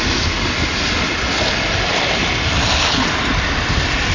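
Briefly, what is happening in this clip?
Wind buffeting the camera microphone: a steady low rumble with a hiss that swells briefly several times.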